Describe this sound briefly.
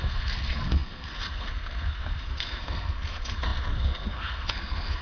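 Rushing whitewater around a kayak, heard through a GoPro, with a heavy low rumble and scattered knocks.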